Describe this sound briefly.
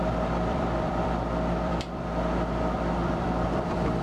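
Gas furnace's exhaust (draft inducer) fan running with a steady hum.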